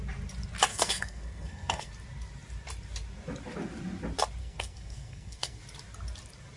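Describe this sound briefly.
Steel spoon clinking and scraping against stainless steel bowls as greens are served out, a dozen or so sharp clinks spread through.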